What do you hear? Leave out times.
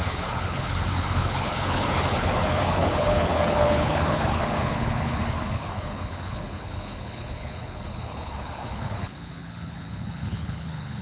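Heavy trucks passing on a highway one after another: diesel engines running and tyre noise that swells and fades with each pass.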